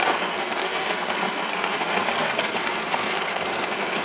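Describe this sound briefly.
Margaritaville frozen concoction maker running steadily on its one-button cycle, its motor grinding ice for a blended drink.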